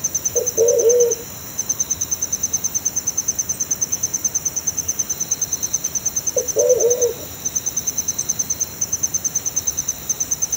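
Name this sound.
pigeon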